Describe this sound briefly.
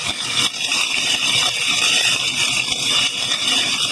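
Chicken thigh pieces and vegetables sizzling and crackling in oil in a frying pan.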